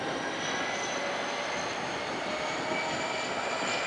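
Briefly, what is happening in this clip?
Diesel locomotive working under load as it hauls a loaded grain train up a grade close by.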